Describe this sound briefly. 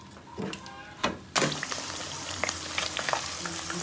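Breaded chicken katsu cutlets shallow-frying in hot oil in a wok.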